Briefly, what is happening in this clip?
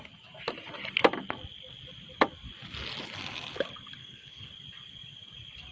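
Scattered light clicks and knocks of fishing tackle handled in a small boat while a baited line is cast.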